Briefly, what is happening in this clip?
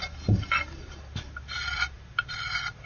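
Underglaze pencil drawing on dampened bisqueware: short scratchy strokes of the pencil tip across the porous fired clay, several in a row.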